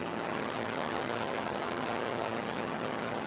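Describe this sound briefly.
RC airplane's motor running, heard up close from a camera mounted on the plane, with air rushing over the microphone.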